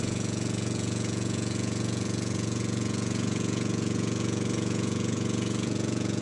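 Outrigger boat's (bangka's) engine running steadily under way, a constant pitched chugging with a fast even beat and a steady hiss on top.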